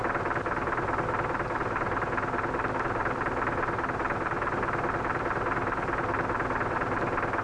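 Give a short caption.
JCB 3 backhoe loader's engine running steadily at a constant speed, with a fast, even chatter.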